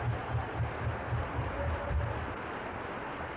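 Large audience applauding, a steady wash of clapping that begins to taper off near the end.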